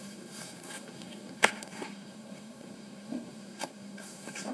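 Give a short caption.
Scattered light clicks and taps of a metal laptop display hinge being handled and fitted against the display panel.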